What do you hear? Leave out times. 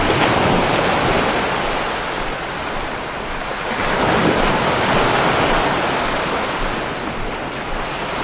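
Ocean waves breaking on the shore and washing back.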